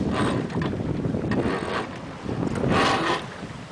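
Wind buffeting the microphone aboard a sailing yacht under way, with the rush of water along the hull. The hiss swells three times.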